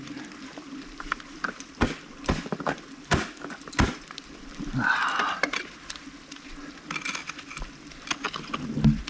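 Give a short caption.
Ice tools and crampons striking the ice of a frozen waterfall.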